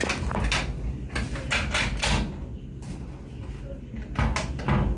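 Plastic clicks and snaps from a handheld cassette recorder as the tape is put back in and its cassette door and keys are worked: a run of sharp clicks, the loudest a little past two seconds in, and a few more near the end.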